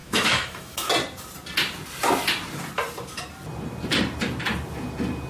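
Irregular knocks and clatters of light household objects being handled: a small glass-and-metal side table lifted and set down, then a horizontal venetian blind being adjusted, with its slats rattling.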